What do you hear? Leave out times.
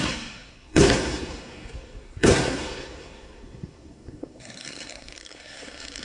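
Four loud fireworks explosions.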